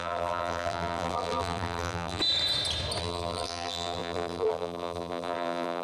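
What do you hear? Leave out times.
Basketball game in a large gym.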